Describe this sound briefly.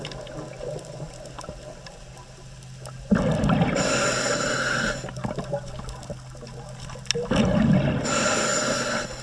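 Scuba diver breathing through a regulator underwater.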